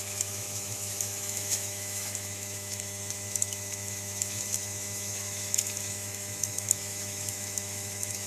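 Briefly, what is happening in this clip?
Wood fire crackling with scattered sharp pops under a mess tin of tea at the boil, over a steady low hum.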